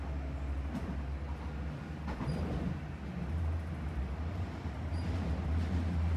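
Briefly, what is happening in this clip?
Sheffield Supertram tram running along the line, heard from inside the passenger saloon.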